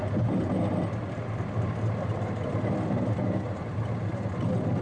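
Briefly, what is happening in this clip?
Rail-mounted golf cart travelling along railway track, its engine running steadily with the rumble of its wheels on the rails.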